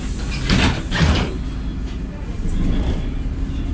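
Interior of a LiAZ 5292.67 city bus, its YaMZ engine running with a steady low hum while the bus stands or creeps. Two short creaks or clunks from the bus body and fittings come about a second in.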